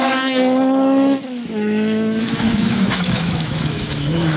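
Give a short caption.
Ford Escort RS1600 rally car's four-cylinder engine revving hard, its pitch climbing and falling several times as it accelerates and lifts through corners.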